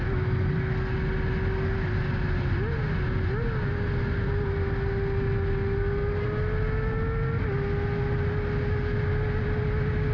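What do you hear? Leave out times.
2012 Kawasaki ZX-6R's inline-four engine through an M4 Tech 1 exhaust, running steadily at cruising speed. Its pitch slowly rises and falls with the throttle.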